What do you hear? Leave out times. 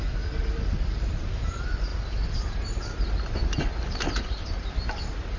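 Small birds chirping in the trees, short high calls scattered throughout, over a steady low rumble from riding along the path.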